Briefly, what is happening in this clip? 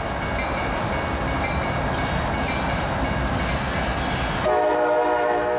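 CSX diesel freight locomotive approaching a grade crossing: a steady engine and wheel rumble that grows louder, with the crossing bell ringing.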